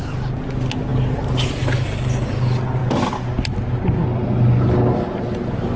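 Steady low hum of a boat motor. Over it come a few sharp clicks and knocks from a baitcasting rod and reel being cast and reeled in, the loudest knock about two and a half seconds in.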